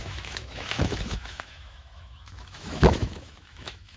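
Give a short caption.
Leaves and twigs rustling and brushing as people push on foot through dense scrub, with footsteps on dry ground.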